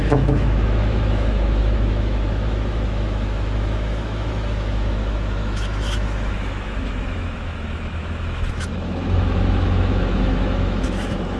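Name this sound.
truck engine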